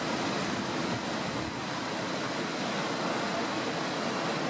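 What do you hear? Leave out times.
Vernal Fall, a large waterfall, pouring over its granite cliff: a loud, steady rush of falling water.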